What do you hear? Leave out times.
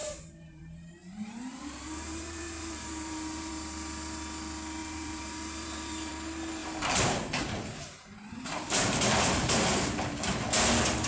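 Front-loader garbage truck's diesel engine idling.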